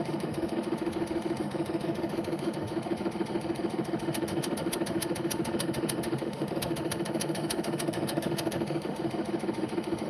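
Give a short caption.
Brother Innovis XV8500D sewing machine stitching a large decorative stitch pattern, its needle running in rapid, even strokes.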